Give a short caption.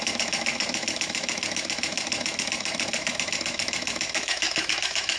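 A homemade solenoid engine.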